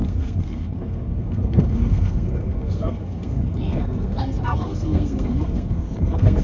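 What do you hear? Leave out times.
Steady low rumble of a car's engine and tyres heard from inside the cabin of the moving car, with indistinct voices over it.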